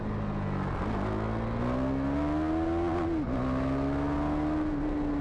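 KTM 390 Duke's single-cylinder engine pulling hard under acceleration. The revs climb, drop sharply at an upshift about three seconds in, then hold and ease off slightly near the end.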